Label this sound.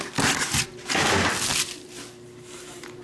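card packs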